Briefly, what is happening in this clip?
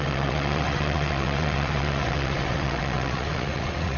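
A 1977 Corvette's L82 350 small-block V8 being cranked and started several times, catching and running unevenly in short spells that cut off abruptly.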